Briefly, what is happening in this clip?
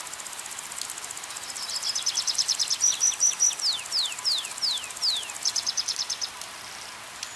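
Steady hiss of rain, with faint scattered drip ticks.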